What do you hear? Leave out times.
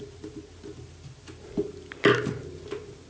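Handling noises of a plastic motor contactor and its control wiring being fitted to the coil terminal.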